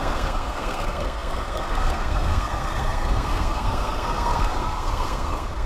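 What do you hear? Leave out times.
Riding an electric dirt bike on a dirt trail: heavy wind buffeting on the microphone, with the electric motor's thin whine rising and falling in pitch as the speed changes.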